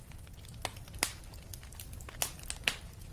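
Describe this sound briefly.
Wood fire crackling in a fireplace: irregular sharp pops and snaps over a steady low rumble.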